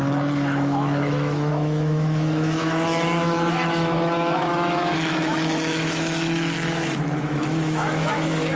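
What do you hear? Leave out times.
Several stock cars racing on a dirt oval. The engines run continuously, their pitch rising and falling over and over as the cars accelerate and back off through the laps.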